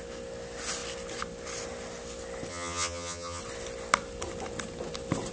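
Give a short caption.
Sticky glue slime being kneaded and pulled apart by hand, giving soft irregular sticky clicks and pats.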